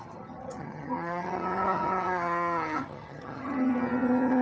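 Cattle mooing: two long, drawn-out moos, the second louder, each dropping in pitch as it ends.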